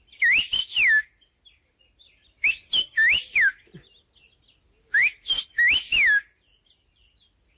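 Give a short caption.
A man whistling bird-call imitations through his fingers.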